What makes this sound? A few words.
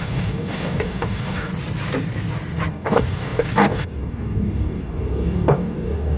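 wire brush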